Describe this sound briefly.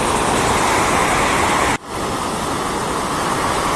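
Ocean surf: a steady rush of breaking waves and whitewater that slowly swells and eases, with wind.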